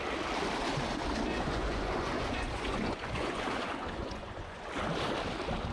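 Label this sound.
waves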